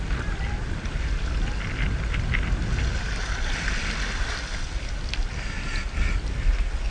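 Water hissing and splashing along a windsurf board under sail, with wind buffeting the camera's microphone as a steady low rumble.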